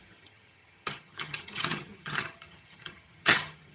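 Hands working on scooter parts at the rear wheel: a run of short scraping and clicking sounds, then two sharp knocks about half a second apart near the end.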